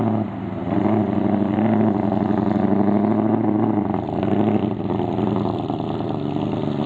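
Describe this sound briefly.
Ford 390 FE big-block V8 in a 1973 F100 4x4 revving hard under load, its pitch climbing and falling again and again as the throttle is worked through mud, with brief drops in revs.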